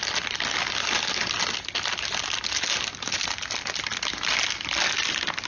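Plastic packaging crinkling and rustling as it is handled, with irregular crackles and louder bursts about halfway through and near the end.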